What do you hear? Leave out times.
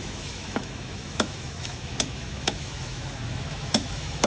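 Cleaver knocking against a whole fish on a thick wooden chopping block while cleaning it, about nine sharp knocks at irregular intervals.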